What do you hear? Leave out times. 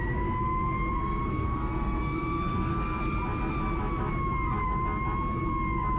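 Fire engine's mechanical Q siren wailing, its pitch slowly rising and falling.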